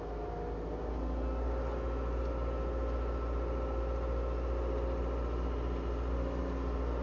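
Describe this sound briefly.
Engine of a portable sawmill running steadily.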